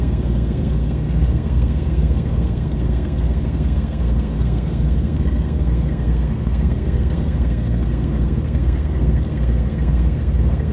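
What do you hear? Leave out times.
Steady low drone of a ship's diesel engine running at cruising speed, with a constant hiss over it.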